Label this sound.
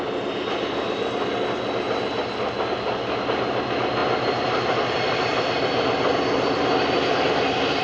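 freight train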